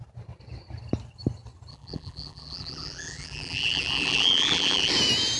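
Traxxas Rustler VXL RC truck's brushless electric motor whining as the truck speeds up: a high whine that climbs in pitch from about two and a half seconds in and wavers while at full speed, loudest around four and a half seconds in. Three short knocks come before it.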